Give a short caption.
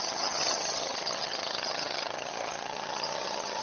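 Go-kart engines running hard, heard from on board a kart with others close ahead, their pitch rising and falling over and over as the karts speed up and slow for corners.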